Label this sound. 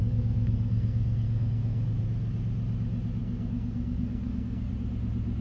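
car engine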